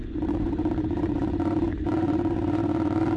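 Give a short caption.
Honda NC700's parallel-twin engine running at a steady, low speed while riding a rough gravel track, with knocks and rattles from stones and the bike jolting over the surface, and wind rumble on the microphone.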